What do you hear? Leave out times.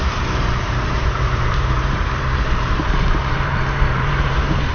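Road traffic: a motor vehicle passes.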